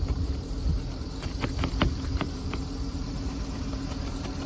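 Hand ice scraper chipping and scraping the ice crust off a car's windshield and roof, with a few sharp scrapes and cracks between one and two and a half seconds in. Under it runs a steady low hum from the car's engine idling to warm up.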